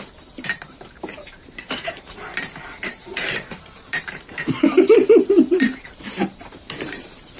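Metal fork and spoon clinking and scraping against a small glass bowl while mixing mulberries, a run of sharp ringing clicks. About four and a half seconds in there is a brief hummed voice sound.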